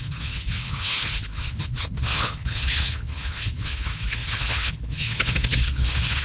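Hands scraping and digging through wet sand: a run of rough rubbing scrapes with a few sharper scratches.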